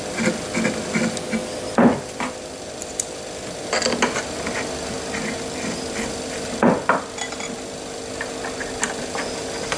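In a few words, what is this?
screwdriver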